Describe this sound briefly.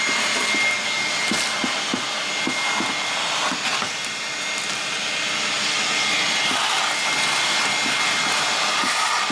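Ridgid wet/dry shop vacuum running steadily with a thin whine, its hose sucking leaves and debris out of a heat pump's base pan to clear the clogged drain holes. Frequent sharp clicks sound throughout.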